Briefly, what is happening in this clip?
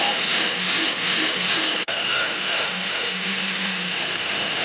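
Angle grinder with an abrasive disc grinding a steel axe head made from leaf spring. Its motor hum sags briefly under load. It stops suddenly for a quieter stretch with a run of sharp taps.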